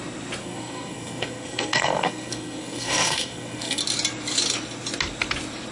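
Wooden clock movement being taken apart by hand: sharp clicks and a brief clatter of wooden parts about two seconds in as the wooden plate comes off the wheels, then a short rustle and a few scattered light knocks.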